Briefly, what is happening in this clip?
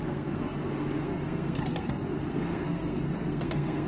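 A handful of sparse, sharp computer-mouse clicks.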